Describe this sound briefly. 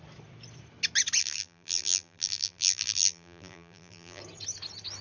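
Male sogon sunbird singing: short, loud bursts of rapid, high-pitched twittering, repeated again and again with brief pauses between them.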